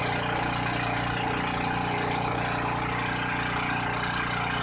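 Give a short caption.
Engine of a motorized outrigger boat running steadily at a constant speed, with the rush of water and wind against the moving hull.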